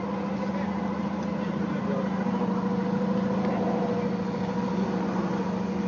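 A steady, constant-pitched engine hum, like a motor idling nearby.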